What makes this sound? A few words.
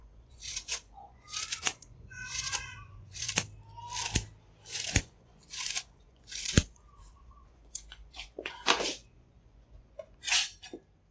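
scissors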